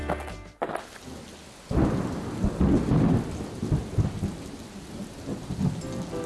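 Steady rain with a loud, low rumble of thunder that starts about two seconds in and trails off over the next few seconds.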